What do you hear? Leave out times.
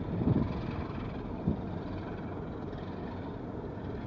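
Steady low rumble of distant ship and tugboat engines carried across the water.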